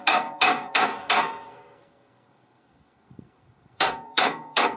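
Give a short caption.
Hammer striking a seized hydraulic-line flare fitting on a Case loader arm, with sharp blows that ring like metal.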